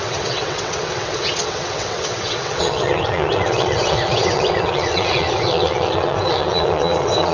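Outdoor ambience with a steady hiss. About two and a half seconds in it grows louder, and small birds chirp repeatedly in quick, short, falling notes.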